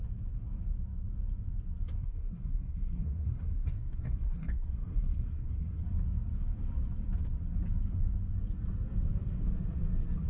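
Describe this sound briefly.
Steady low rumble of city vehicle traffic.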